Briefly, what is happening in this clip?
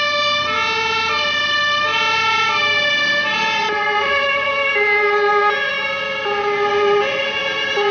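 German two-tone fire brigade sirens (Martinshorn) from a convoy of fire engines passing one after another, each siren swapping steadily between a low and a high note. The pitch pair changes a few times as one vehicle's siren gives way to the next, and at times two sirens overlap.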